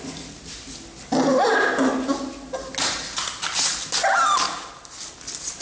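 A Mastiff whining: two pitched whines that bend up and down, one about a second in and a shorter one near the end, with scuffling noise between them.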